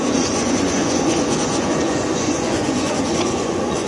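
Pencil sketching on paper: a continuous run of scratchy strokes.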